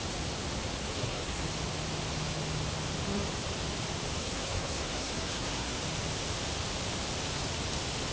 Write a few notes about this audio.
The sounds of a sunny afternoon in the Chengwatana State Forest